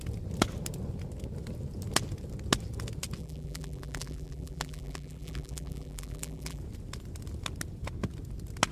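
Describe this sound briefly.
Wood fire burning in a fireplace: a steady low rumble of flames with scattered sharp crackles and pops, a few of them louder than the rest.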